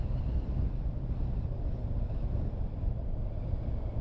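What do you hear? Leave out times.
Heavy wind buffeting on the microphone over a sport motorcycle's engine running at road speed, easing off as the bike slows.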